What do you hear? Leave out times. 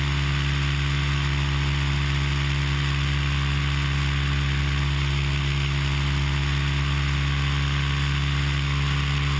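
Cessna 172's piston engine and propeller droning steadily in level flight, with a constant hiss over it.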